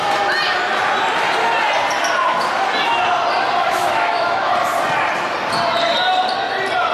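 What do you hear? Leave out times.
A basketball dribbling and bouncing on a hardwood gym floor during play, under steady chatter and shouts from players and spectators, echoing in a large hall.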